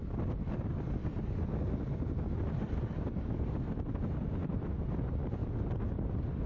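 Wind buffeting the microphone of a camera on a moving road bike: a loud, steady rush, deepest in the low end.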